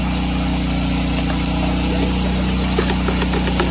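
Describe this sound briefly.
An engine running steadily at idle, a constant low hum.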